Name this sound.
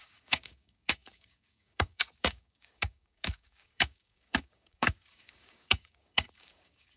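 wood chopping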